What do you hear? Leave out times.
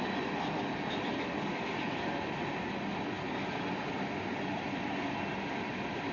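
Freight train of covered hopper cars rolling steadily past, steel wheels running on the rails.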